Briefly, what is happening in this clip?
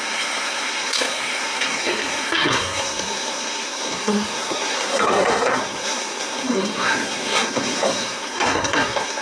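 Chicken curry sauce simmering and sizzling in a wok, with a spatula stirring through it and knocking and scraping against the pan several times.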